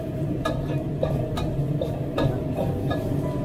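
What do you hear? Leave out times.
Metal wok spatula scraping and clinking against a steel wok as dried chillies and minced garlic are stir-fried in a little oil, with frying sizzle underneath.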